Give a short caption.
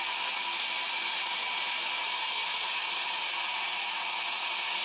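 Sawmill band saw running steadily while ripping planks, a continuous hissing whine with several steady tones that does not let up.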